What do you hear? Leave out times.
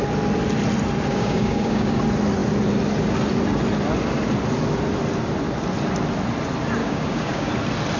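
A ferry's engines running with a steady low hum as it comes in to dock, heard from the open deck, with wind rumbling on the microphone.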